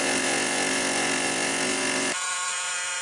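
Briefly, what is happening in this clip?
Air hammer driving a copper ground rod through a socket fitted over its top, hammering with a steady high buzz.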